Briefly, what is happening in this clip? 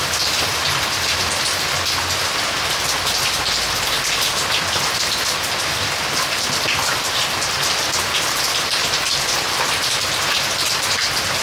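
Steady rain falling, with the sharper hits of single drops standing out here and there.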